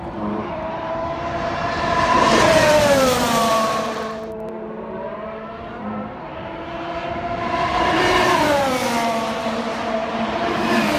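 Formula 1 cars' 1.6-litre turbocharged V6 hybrid engines at speed on the circuit, passing twice about six seconds apart. The engine note is loud and falls in pitch as each car goes by.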